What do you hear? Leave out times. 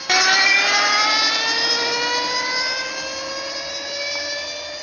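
A 12 V car starter motor over-volted on 24 V, driving a bicycle, whining and rising steadily in pitch as the bike accelerates from a standstill.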